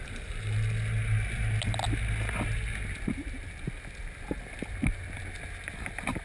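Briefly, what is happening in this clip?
Underwater sound picked up through a camera's waterproof housing as it moves through the water over a reef.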